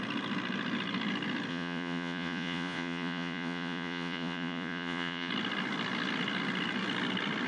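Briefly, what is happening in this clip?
Tractor diesel engine running steadily under load, driving a straw chopper as it cuts stubble and blows the chopped straw through its chute, a continuous machine drone.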